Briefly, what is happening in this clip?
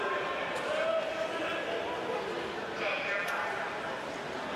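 Echoing background chatter of many voices in an indoor pool hall, with no single clear speaker.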